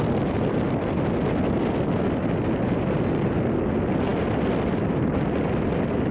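Wind buffeting the camera's microphone: a steady, loud rushing noise, heaviest in the low end, with no separate hits or tones.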